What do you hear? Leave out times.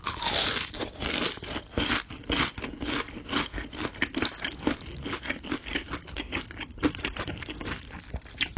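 Close-miked crunching and chewing of a breaded, deep-fried mozzarella cheese stick, with many crisp crunches in quick succession.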